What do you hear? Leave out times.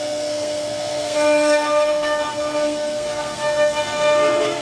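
CNC router spindle running with a steady whine as its bit carves a relief pattern into a wooden panel.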